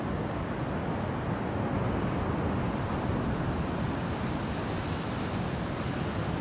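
Sea surf washing steadily on the shore, with wind on the microphone.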